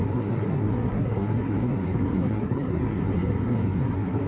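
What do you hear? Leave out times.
Jet airliner's turbofan engines and airflow heard from inside the cabin: a steady, deep, even noise with faint steady whine tones above it.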